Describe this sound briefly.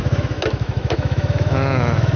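A small engine running steadily with a rapid, even low chugging.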